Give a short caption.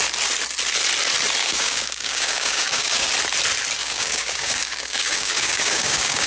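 Clear plastic packaging crinkling and crackling as it is crumpled and pulled off a silicone mold by hand, with a steady run of sharp crackles throughout.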